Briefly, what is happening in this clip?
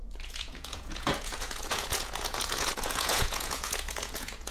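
Plastic toy packaging crinkling as it is handled and squeezed in the hands.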